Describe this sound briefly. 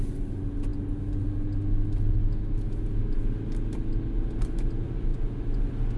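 Car driving along the road with a steady low rumble of engine and road noise.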